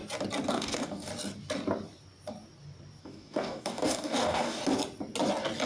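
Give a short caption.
Metal spoon stirring pudding mix in an aluminium saucepan, scraping and clicking rapidly against the pan's bottom and sides.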